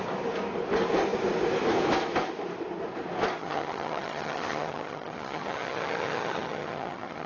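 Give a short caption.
Melbourne trams running past on street track, the wheels clicking and clattering over rail joints.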